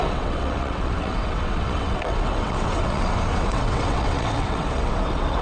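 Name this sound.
vehicle horn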